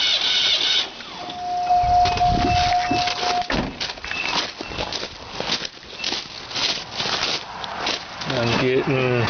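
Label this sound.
engine starter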